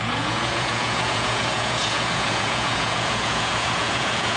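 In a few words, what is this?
milling machine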